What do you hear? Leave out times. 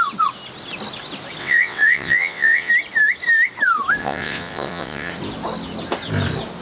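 Farmyard poultry calling.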